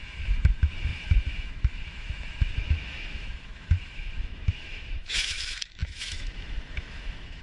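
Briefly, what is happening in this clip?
Rossignol Sushi snowboard sliding and carving through snow, the base and edge hissing and scraping.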